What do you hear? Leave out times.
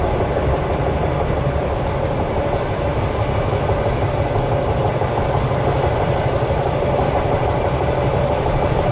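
A moving train running steadily on the rails, its wheels clattering at an even level throughout.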